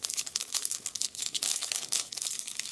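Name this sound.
plastic wrapper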